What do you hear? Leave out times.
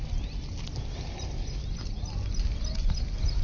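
Outdoor ambience.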